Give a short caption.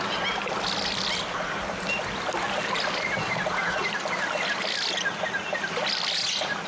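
A dense chorus of many ducks and geese calling at once, short repeated calls overlapping throughout, with a few louder single calls standing out.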